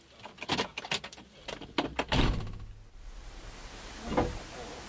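A few light clicks, then one loud sharp knock on the Land Rover's body, heard through the car from the dashcam inside, as a passer-by walks into the front of the car and snaps off the headlight washer unit. A weaker knock follows about two seconds later.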